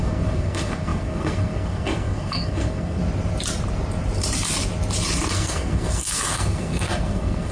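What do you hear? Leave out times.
Close-up biting and chewing of dried okra crisps.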